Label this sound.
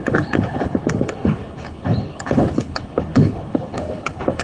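object handling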